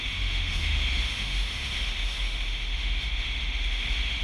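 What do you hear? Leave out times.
Wind buffeting a GoPro mounted on the outside of a moving car: a steady, loud rush with a heavy low rumble.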